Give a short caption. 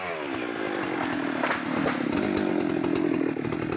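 Husqvarna 390 XP two-stroke chainsaw felling a small teak tree.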